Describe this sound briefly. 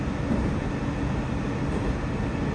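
Tosa Kuroshio Railway 8000 series diesel railcar running along the line, heard from inside the car: a steady engine drone and wheel-on-rail rumble, with a few irregular clicks from the wheels passing rail joints.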